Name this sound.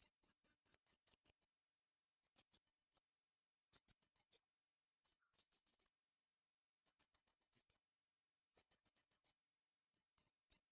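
chirping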